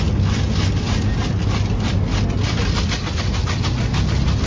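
Seed-roasting machine running with a steady low hum, under a dense, continuous rattle of roasted seeds against metal.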